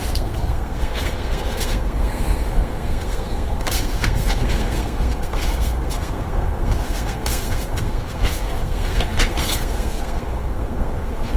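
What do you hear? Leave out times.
Small cardstock lobby cards being leafed through by hand, one card slid off the stack and moved behind the others at a time: irregular paper rustles, rubs and light flicks.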